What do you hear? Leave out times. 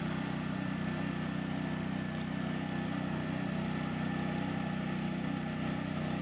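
Walk-behind mini rice reaper's small engine running steadily under load as the machine cuts standing paddy, with a thin steady whine above the engine drone.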